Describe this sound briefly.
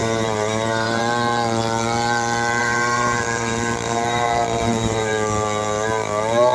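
Stihl 070 two-stroke chainsaw running under load, ripping lengthwise along a waru (sea hibiscus) log.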